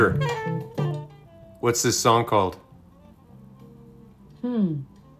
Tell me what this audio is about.
Speech > Solo speech
Alexa confused/Lying about instructions and liking Jazz, recorded on iPhone16